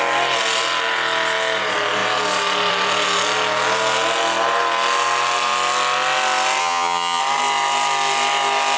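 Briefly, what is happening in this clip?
Big-block V8 in a rail-style pulling tractor at full throttle, pulling the weight-transfer sled. The engine revs up as it launches, holds high revs with small wavers under load.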